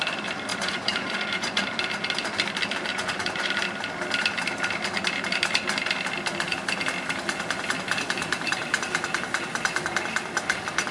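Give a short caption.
Water-powered stone gristmill running and grinding grain: a steady, fast rattling clatter that does not let up.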